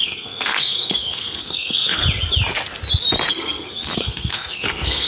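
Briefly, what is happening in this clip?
A bird in the trees repeating a short, high call that falls in pitch, over and over, with footsteps on a forest path underneath.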